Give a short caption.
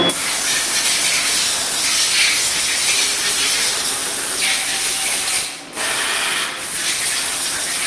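Compressed-air blow gun hissing loudly as it blasts chips and coolant off a CNC lathe chuck.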